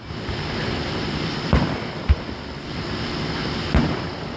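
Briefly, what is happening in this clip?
Distant aerial fireworks shells bursting.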